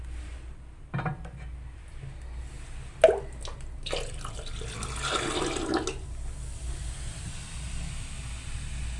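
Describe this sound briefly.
Liquid poured into a metal bathroom floor drain over a drain-cleaning powder, with scattered clinks and knocks of a spoon on the drain.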